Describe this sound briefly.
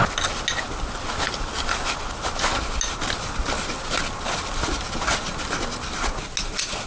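Metal parts and a wrench clinking against the hydraulic control valve assembly of an International Harvester 300 Utility tractor as it is bolted on. There are scattered sharp clinks with light rubbing and scraping between them.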